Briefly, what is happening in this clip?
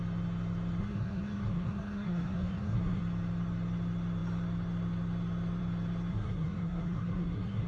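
Heavy diesel engines of a tracked excavator and an articulated dump truck running steadily at a constant, even hum while the truck is loaded.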